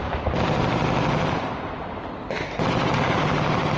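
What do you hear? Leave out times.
Machine guns firing blanks in long automatic bursts during a mock battle.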